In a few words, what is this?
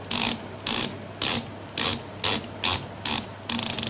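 watch bezel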